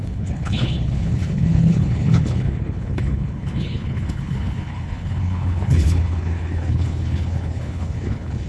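A steady low rumble with a few light knocks of a clay lid and ladle against a clay cooking pot.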